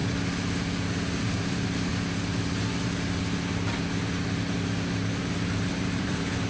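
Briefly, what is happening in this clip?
A loud, steady mechanical hum with a low drone that does not change.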